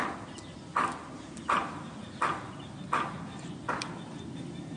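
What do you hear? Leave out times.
A chicken clucking.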